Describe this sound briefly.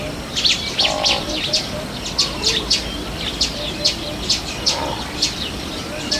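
Small birds chirping.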